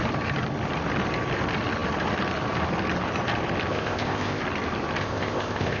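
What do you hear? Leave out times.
Lego train motor running steadily with a faint whine, wheels rattling along plastic track, and scattered sharp clicks throughout.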